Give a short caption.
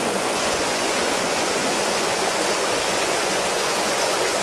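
Rushing water of a shallow, rocky mountain torrent, a steady even rush of rapids and riffles.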